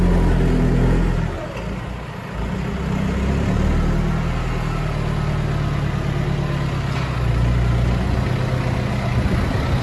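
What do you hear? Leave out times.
Massey Ferguson tractor diesel engines working on a silage clamp, the engine note rising and falling with the throttle as the tractor drives over the grass heap.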